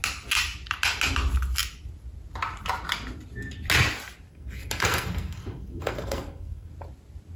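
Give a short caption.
Plastic toy-food cutting: sharp clicks, taps and knocks as a plastic toy knife cuts through a segmented toy carrot and the pieces are handled and dropped.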